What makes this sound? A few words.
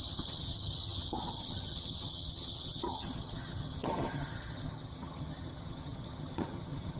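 tennis ball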